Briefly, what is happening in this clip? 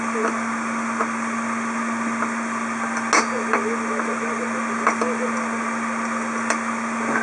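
Screwdriver driving a 3 mm screw into a freshly threaded hole in an aluminium heatsink: a few small clicks and ticks.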